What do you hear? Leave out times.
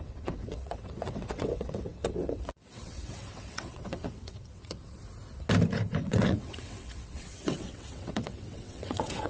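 Light metallic clinks and rattles of battery cable clamps and hardware being handled while a car battery is fitted.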